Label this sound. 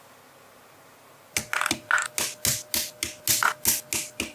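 side cutters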